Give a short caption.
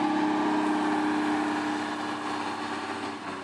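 G240 tractor's engine working under load as the tractor, fitted with a rear Garda blade, pushes chopped silage across the trench silo.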